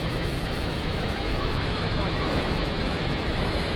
Hauptbahnhof, Munich 德國 - Station hall
walking in the Station hall
Munich, Germany, 11 May 2014, 08:44